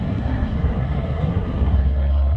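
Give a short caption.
Diesel locomotive engine running steadily.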